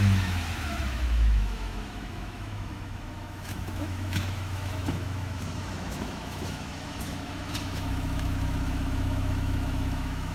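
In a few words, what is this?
car engine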